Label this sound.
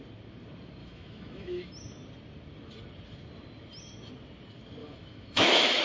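gunshot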